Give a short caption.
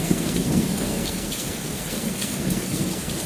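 Thunderstorm: steady rain falling.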